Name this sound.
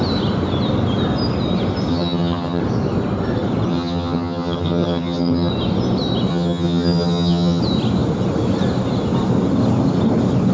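birds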